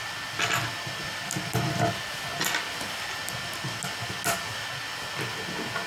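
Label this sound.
plastic construction toy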